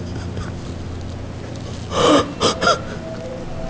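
A man crying: after a quiet stretch, a sobbing gasp about halfway through, then two short catches of breath.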